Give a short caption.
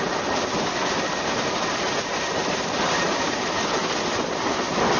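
Mil Mi-171 twin-turbine transport helicopter hovering close overhead.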